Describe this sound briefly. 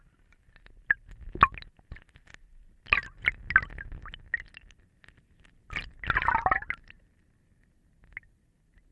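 Underwater scuba ambience: bubbling and gurgling from a diver's exhaled air.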